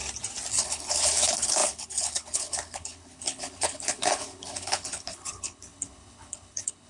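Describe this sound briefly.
A groundhog biting and chewing crisp leaf lettuce.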